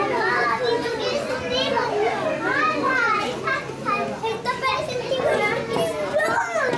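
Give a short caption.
Many children's voices talking and calling out at once, overlapping in a busy, continuous chatter.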